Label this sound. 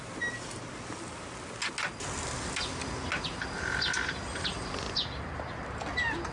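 knocks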